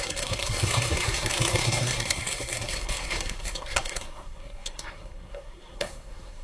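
Sewing machine running in a fast, even burst of stitching through layered blouse fabric for about three seconds, then stopping. A few light clicks follow as the work is handled.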